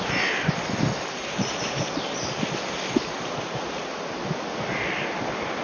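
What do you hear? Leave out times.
A person blowing long breaths into a dry-grass tinder bundle to bring a smouldering ember to flame, with wind on the microphone and some rustling of the dry grass.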